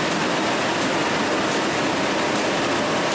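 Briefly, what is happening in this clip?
Automatic car wash's air-dryer blowers running.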